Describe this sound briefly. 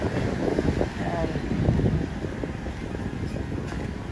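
Steady wind rumble on the microphone.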